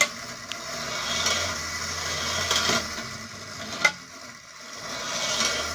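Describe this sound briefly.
A 1960s Soviet tinplate clockwork garage toy running.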